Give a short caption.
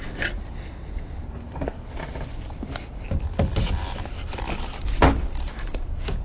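Plastic fittings of an RV macerator pump being handled and twisted onto an RV sewer outlet: clatter with several knocks and clicks.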